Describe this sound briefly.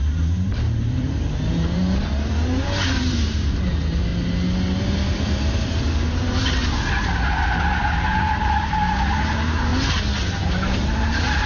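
Nissan Silvia S14 drift car with a 1JZ inline-six swap, heard from inside the cabin, revving up and down over and over as it is driven.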